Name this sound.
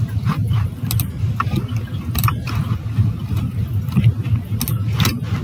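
keyboard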